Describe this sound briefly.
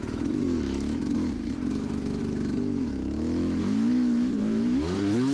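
Two-stroke dirt bike engine being ridden hard on trail, revving up and down over and over.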